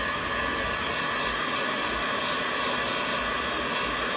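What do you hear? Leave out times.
Electric heat gun blowing, drying fresh paint on a custom-painted slide sandal.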